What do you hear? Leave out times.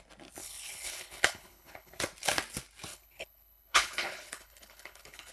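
Diecast model car packaging being opened and handled: crinkling and tearing, with a string of sharp clicks and snaps.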